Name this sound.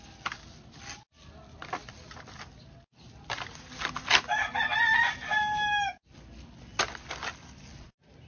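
rooster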